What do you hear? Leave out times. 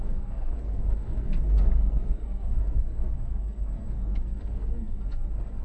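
Vehicle driving slowly on a dirt and gravel road, heard from inside the cab.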